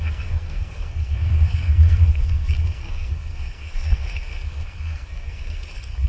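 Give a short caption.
Wind buffeting an action camera's microphone in gusts, with water sloshing and splashing around the legs of people wading through shallow sea.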